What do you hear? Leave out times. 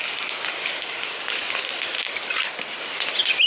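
Crisp crinkling and tearing of fresh cassava leaves being picked and torn by hand, in irregular bursts of sharp rustles.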